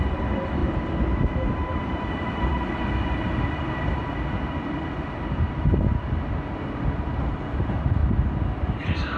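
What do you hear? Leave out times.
TransPennine Express Class 397 'Nova 2' electric multiple unit running slowly in along the platform: a low rumble of wheels on rail.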